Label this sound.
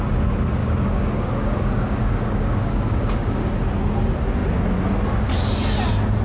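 street traffic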